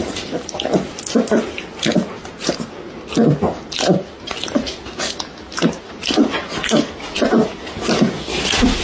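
A black-and-tan puppy chewing and smacking its mouth over its medication, in short wet smacks about once or twice a second.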